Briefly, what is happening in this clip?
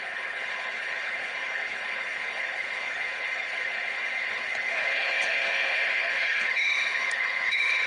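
LokSound decoder in a Kato SD40-2 model diesel locomotive playing its EMD prime-mover sound steadily through the model's small speaker, with no bass.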